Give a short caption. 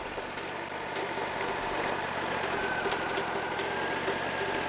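Wood-Mizer LT40 Wide sawmill's engine running steadily between cuts, with the saw not in the wood.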